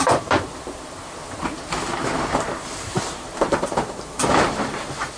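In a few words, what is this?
paint pots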